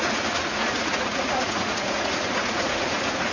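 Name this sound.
rain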